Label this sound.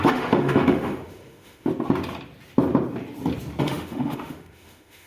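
combine sieve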